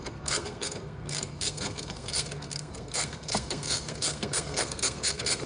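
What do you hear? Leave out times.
Ratchet wrench clicking as bolts are turned.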